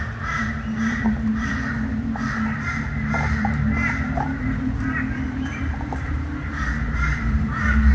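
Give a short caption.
A Belgian Shepherd dog chewing raw chicken bones, with many short sharp crunches and cracks. Birds call over and over in the background.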